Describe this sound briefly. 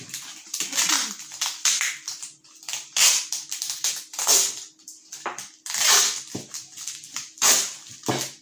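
Thin plastic bag crinkling as its neck is twisted shut, with packing tape being pulled off the roll and wound around the twisted neck in repeated rasping bursts.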